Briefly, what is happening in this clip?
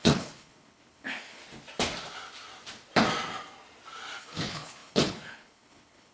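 Burpees on a wooden floor.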